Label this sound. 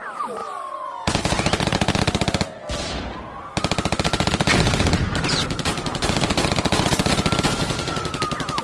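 siren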